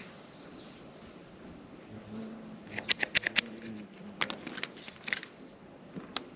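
Sharp clicks and taps of handling while a cat is brushed with a slicker brush: a quick run of about five about three seconds in, then scattered clicks, and one more near the end.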